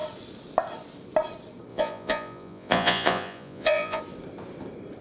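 A wooden spoon scraping and knocking fried onions out of a frying pan into a saucepan. There are about eight sharp knocks, roughly half a second apart, each ringing briefly off the metal pan, and they stop about three and a half seconds in.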